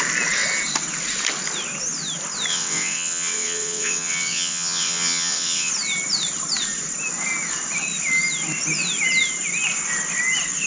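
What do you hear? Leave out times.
Wild birds chirping and whistling repeatedly, with short falling and stepped notes, over a steady high-pitched hum.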